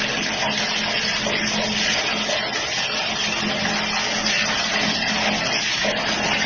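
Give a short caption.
Water running steadily from a tap into a bucket, a continuous rushing hiss.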